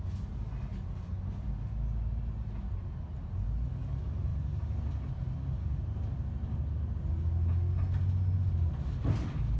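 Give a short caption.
VDL DB300 double-decker bus driving in traffic, heard from inside: a steady low engine drone that rises and falls with the driving, with scattered short clicks and rattles from the body.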